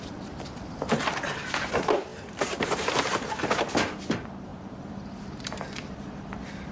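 Cardboard boxes and clutter being shoved and knocked about: a flurry of thuds and scrapes lasting about three seconds, then a few lighter knocks.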